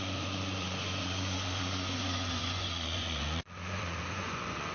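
Diesel engine of a Hino dump truck droning steadily under load as it climbs slowly round a steep bend. About three and a half seconds in the sound cuts out abruptly and heavy truck engines resume at once.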